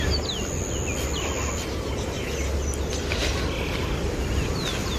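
Outdoor ambience of birds giving short, quick downward chirps. Under them a steady high insect buzz stops about two seconds in and starts again about four seconds in, over a low rumble.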